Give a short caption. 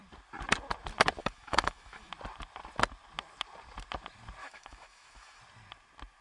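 Water splashing and sloshing against a board-mounted camera as a rider paddles a board through the shallows.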